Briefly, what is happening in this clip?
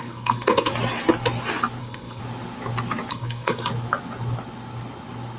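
Computer keyboard keystrokes in scattered short bursts of clicks, as text is copied and entered between windows.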